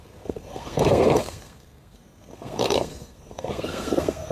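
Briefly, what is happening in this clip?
Radio-controlled Axial Wraith rock crawler's brushless electric motor and geared drivetrain whirring in stop-start bursts as it is throttled up a rocky dirt trail, with its tyres scrabbling over rock and leaves.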